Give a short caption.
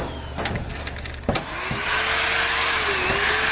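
Wagner electric paint sprayer running, spraying Plasti Dip.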